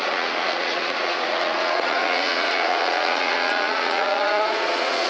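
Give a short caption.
A pack of 1000cc four-cylinder superbikes racing through a corner.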